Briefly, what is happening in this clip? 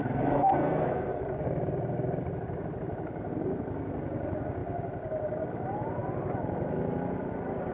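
Quad bike (ATV) engine running steadily while riding a dirt track, heard from on board the machine.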